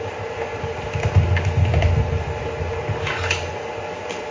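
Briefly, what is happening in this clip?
Small plastic button clicks, in ones and quick clusters, as the karaoke player's menu is stepped through.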